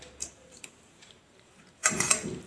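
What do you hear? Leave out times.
Soaked bamboo shoot pieces scooped by hand and tipped from a pot into a metal pressure cooker: a few light clinks.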